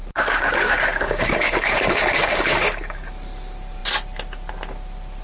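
Liquid poured into a glass for about two and a half seconds, its pitch rising as the glass fills, followed a second later by a single sharp clink.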